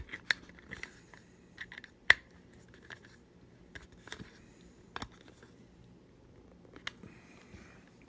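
Hands handling a plastic moon lamp: scattered light clicks and scratches of fingers on the plastic shell, the sharpest click about two seconds in and a few quick clicks near the end.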